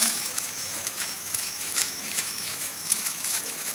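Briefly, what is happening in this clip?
A hand scratching and scraping through loose dry soil and roots to uncover a sweet potato: a run of short, close crackling scrapes.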